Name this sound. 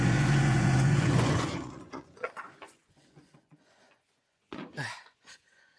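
digger engine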